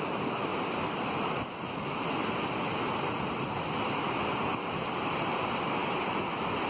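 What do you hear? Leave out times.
Heavy, turbulent floodwater rushing and churning through a river channel, a steady, dense rush of water.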